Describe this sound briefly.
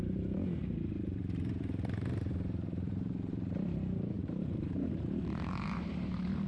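Kawasaki KX250F dirt bike's four-stroke single-cylinder engine being ridden hard, revs rising and falling continually with the throttle.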